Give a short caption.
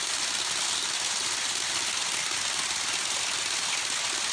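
Long HO-scale model freight train of covered hoppers rolling fast past on the track: a steady rattle of many small wheels on the rails, with quick regular clicking, like wheels over rail joints, in the later part.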